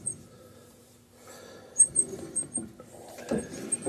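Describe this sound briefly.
A Pittsburgh titanium-nitride die being started on a rod by turning the lathe chuck by hand: scattered clicks and light metal knocks with a few faint high squeaks as the die grabs and begins cutting a 5/16-18 thread.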